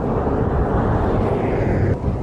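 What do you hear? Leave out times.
Steady road and engine noise of a car driving in town traffic, slowly growing louder.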